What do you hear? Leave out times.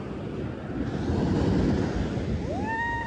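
Ocean surf washing in around the ankles, with wind buffeting the phone's microphone.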